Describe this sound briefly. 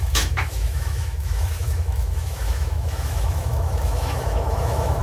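Electroacoustic collage played over a loudspeaker: a dense, steady low drone of layered, processed recordings of everyday found objects.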